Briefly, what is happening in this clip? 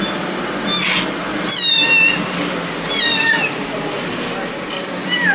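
Cat meowing: about five short, high calls that each fall in pitch.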